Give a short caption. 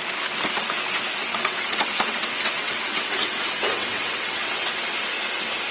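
Pomegranate-processing machine running steadily while whole pomegranates and loose arils patter and clatter through it.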